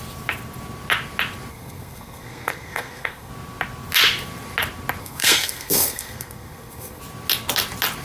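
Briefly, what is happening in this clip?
A hammerstone striking Onondaga chert while spalling flakes off it: a few hard single blows with sharp cracks, between quick runs of lighter stone-on-stone taps.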